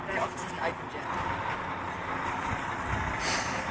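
A heavy goods lorry running at the roadside, a steady low engine and traffic noise, with a short high hiss near the end. Faint voices are in the background.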